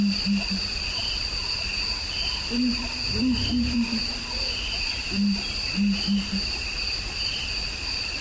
Tsendze Rustic Campsite, Kruger Park, South Africa - Dawn Chorus
First sounds of day. Ground Hornbills, Hippos and much more. EM172's on a Jecklin Disc to SD702